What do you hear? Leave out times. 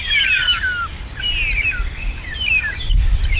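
A dense chorus of small birds chirping, many quick overlapping notes that slide downward.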